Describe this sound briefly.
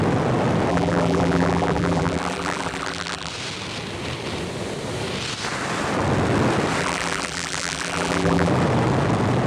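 Wind rushing over the onboard camera of an RC sailplane (Topmodel Discus 2C, 4.5 m span) in gliding flight.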